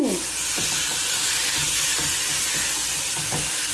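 Beef strips sizzling in hot oil in a small saucepan while they release their juices, stirred with a silicone spatula. A few faint spatula knocks against the pan come through the steady hiss.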